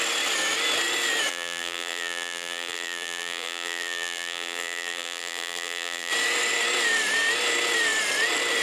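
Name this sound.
chainsaw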